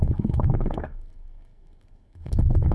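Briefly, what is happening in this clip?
Water sloshing and rushing with a low rumble.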